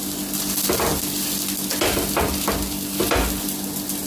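Bread omelette frying in butter and oil on a hot non-stick tawa with a steady sizzle, under a faint low hum. A plastic spatula knocks and scrapes against the pan about five times between about one and three and a half seconds in as the omelette is folded over.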